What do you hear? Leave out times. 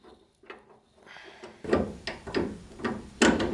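Metal suspension nuts and bolts being refitted by hand to a rear wheel carrier: a string of irregular clicks and scrapes of metal on metal.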